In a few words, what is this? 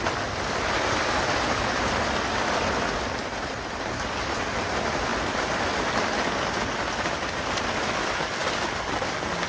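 rain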